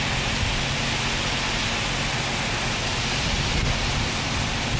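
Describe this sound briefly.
Heavy rain falling on wet pavement, a steady hiss.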